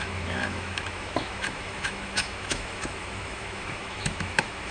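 A handful of sharp, irregularly spaced plastic clicks and taps as a small microphone is fitted and locked onto the side mount of a phone-holder and light rig, over a steady low hum.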